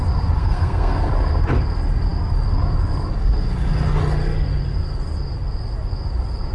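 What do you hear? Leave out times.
A car engine idling with a steady low rumble.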